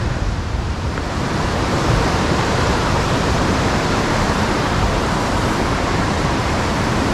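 Temperance River's white water rushing: a steady, even hiss that grows slightly louder about one and a half seconds in.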